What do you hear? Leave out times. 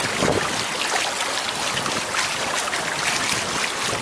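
Wind on the microphone and water rushing and splashing along the hull of a Beneteau First 20 sailboat under sail, with scattered short knocks.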